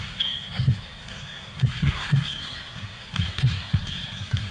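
Basketball bouncing on a hardwood gym floor: a series of uneven low thuds.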